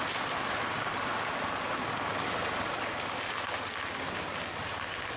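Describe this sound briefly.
Steady running noise of an auto-rickshaw on the move, heard from inside its open cabin: engine and rushing air and road noise.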